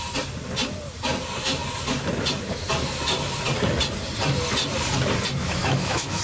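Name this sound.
steam locomotive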